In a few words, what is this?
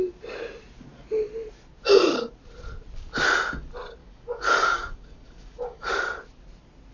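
breathing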